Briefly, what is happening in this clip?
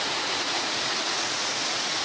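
Heavy rain pouring down onto a road and waterlogged ground, a steady dense hiss.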